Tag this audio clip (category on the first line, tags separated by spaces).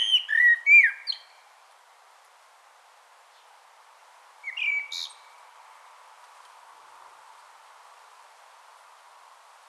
Soundscapes > Nature
urban-garden birdsong blackbird bird birds spring field-recording nature